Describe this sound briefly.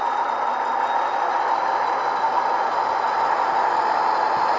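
Bachmann Class 40 model diesel locomotive with an ESU LokSound decoder playing English Electric engine sound through two 27mm speakers while it runs.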